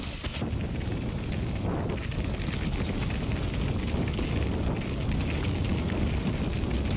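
Wind buffeting the microphone of a camera riding on a mountain bike, over steady tyre noise on the trail, with scattered clicks and rattles from the bike.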